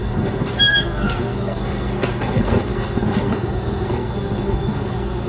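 A steady low electrical hum of a kitchen appliance, with a short high squeak about half a second in and a few faint clicks and taps as a bottle of cooking oil is uncapped by hand.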